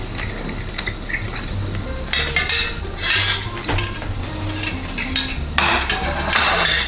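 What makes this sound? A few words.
cutlery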